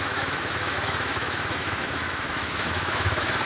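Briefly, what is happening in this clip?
Motorcycle running on the move, with wind buffeting the microphone in irregular low thumps over a steady rushing noise.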